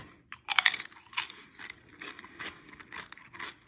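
A person chewing a crunchy unsalted tortilla chip dipped in salsa: a run of irregular crisp crunches, loudest about a second in.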